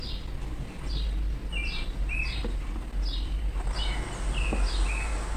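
A bird chirping steadily, about two short calls a second, each a quick falling note and a short steady one, over a low hum.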